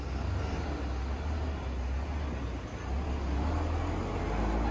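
Engine of a large bus running close by: a loud, steady low rumble, with street traffic noise around it.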